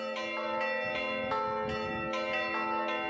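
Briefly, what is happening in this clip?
Three swinging church bells in an open belfry ringing together in a full peal, rung as the call to Sunday mass. One bell starts at once.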